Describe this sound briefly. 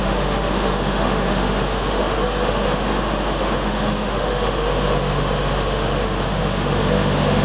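Vintage fire engine's Waukesha F817G gasoline engine idling steadily at a constant speed.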